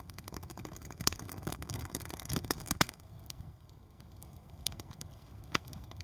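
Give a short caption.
Wood campfire crackling and popping: irregular sharp pops over a low rumble.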